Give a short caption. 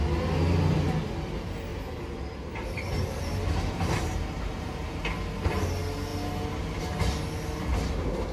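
Volvo side-loader garbage truck's diesel engine running as the truck drives slowly and turns, its pitch rising and falling.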